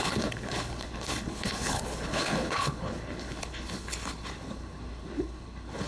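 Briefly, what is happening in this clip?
Cardboard box flaps and paper inserts being handled as the box is opened.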